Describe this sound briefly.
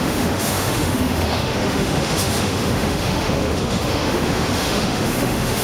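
Double-stack intermodal freight cars rolling past: a steady rumble with the wheels clacking over rail joints.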